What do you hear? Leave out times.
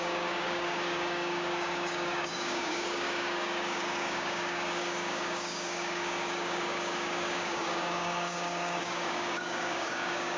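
Metal-working factory machinery running: a steady mechanical hum with a held whine and noise, and a few faint clicks.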